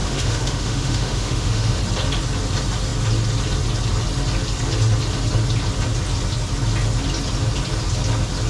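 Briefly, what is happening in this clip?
Water at a rolling boil in a large enamel stockpot, a steady bubbling full of small pops, with a steady low hum underneath; an octopus is being blanched in it.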